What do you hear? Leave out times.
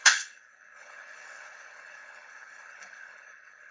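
Handheld spring-loaded chiropractic adjusting instrument firing against the upper back.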